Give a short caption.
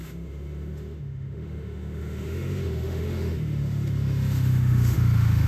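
Dirt bike engines revving as the bikes ride by, the pitch rising and falling as the throttle opens and closes.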